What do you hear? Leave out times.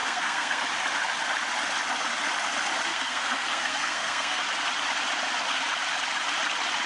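Small stream of water spilling from a corrugated metal culvert pipe and running over rocks: a steady rushing splash.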